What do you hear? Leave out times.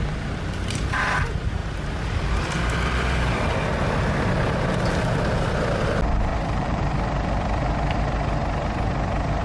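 Off-road 4x4 vehicles crawling along a rough forest track, engines running at low speed with a steady rumble.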